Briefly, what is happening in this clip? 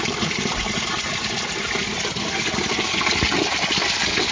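Steady rush of running water, slowly growing louder.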